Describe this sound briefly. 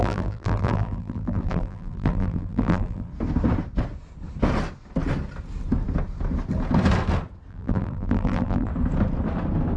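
Plastic wheelie bin being wheeled over paving: a low rumble from its wheels, broken by repeated knocks and thuds.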